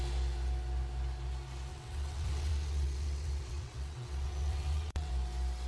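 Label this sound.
road roller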